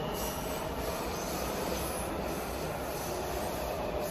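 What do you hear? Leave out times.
Washington Metro subway train pulling out of an underground station.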